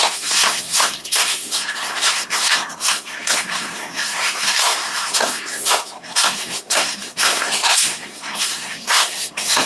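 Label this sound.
trowel scraping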